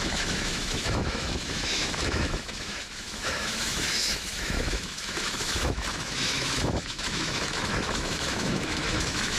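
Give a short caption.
Wind rushing over the camera microphone as a Meta HT hardtail mountain bike descends a rocky trail, with tyres rumbling and the bike knocking and rattling over rocks.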